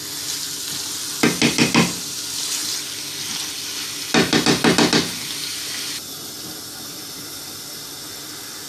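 Boneless chicken pieces sizzling in a nonstick frying pan, with two quick runs of knocks from a wooden spatula tapped against the pan, about five strikes and then about six. The sizzle drops to a quieter, muffled hiss partway through, as the pan is covered with a glass lid.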